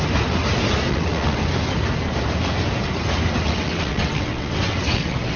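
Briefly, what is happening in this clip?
Refrigerator recycling line running: a steady machinery hum and rumble from the conveyor and drive motors, with a continuous light rattle of shredded fragments.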